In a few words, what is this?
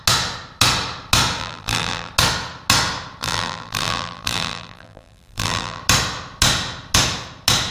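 hammer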